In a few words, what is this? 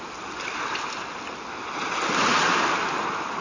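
water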